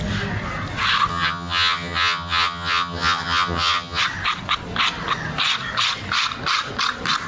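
A knife blade scraping across a wet wooden chopping block in quick repeated strokes, about three a second, starting about a second in. The cutter is scraping the block's surface clean.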